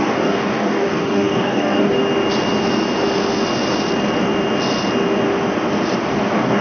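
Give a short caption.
Wide drum sanding machine running steadily, its abrasive drum and feed roller working a bamboo board fed through it. A high hiss rises and falls several times over the even machine noise.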